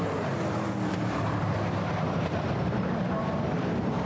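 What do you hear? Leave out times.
Engines of a pack of winged dirt-track race cars racing together, several overlapping engine notes rising and falling in pitch as the cars accelerate and back off around the oval.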